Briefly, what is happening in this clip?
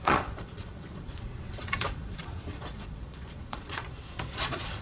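Plastic front grille of a Suzuki Wagon R being pressed on by hand: several sharp clicks and snaps as its clips push into place.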